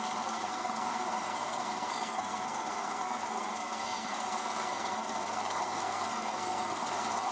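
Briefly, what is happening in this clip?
Bench drill press running steadily, its bit drilling a 3/16-inch rivet hole through a copper boiler barrel and butt strip with a rough, chattering cutting noise.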